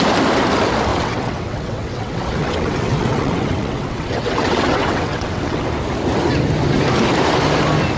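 Small sea waves breaking and washing up onto a sandy beach: three swells of surf, about half a second, four and a half and seven seconds in, over a steady wash of water.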